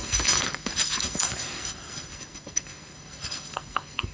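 Paper instruction leaflet rustling as it is picked up and unfolded, with a sharp crackle about a second in, then a few light ticks near the end.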